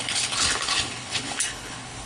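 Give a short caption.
Plastic vacuum-sealed meat package crinkling as it is snipped open with scissors and handled.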